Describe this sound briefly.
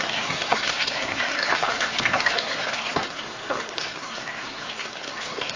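Battered frogs deep-frying in hot oil.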